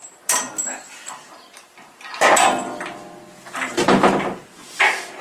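Metal clunks and knocks from a screw oil press as its parts are worked by hand, a few sharp knocks first and then louder, longer clanks with some ringing in the second half.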